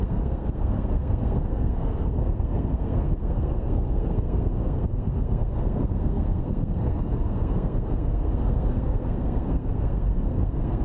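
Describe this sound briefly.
Honda XRE300's single-cylinder engine running under way on a dirt road, with heavy wind rushing over the microphone.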